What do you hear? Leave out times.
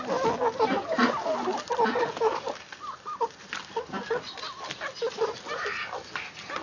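A flock of chickens clucking while feeding together, with short calls throughout.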